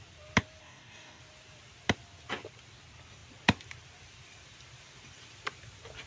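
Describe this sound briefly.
A machete chopping a raw duck into pieces.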